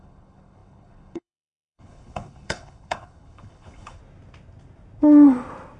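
A click and a brief cut to dead silence, then several sharp clicks and light taps. About four and a half seconds in, a person gives a short hummed 'mm', the loudest sound.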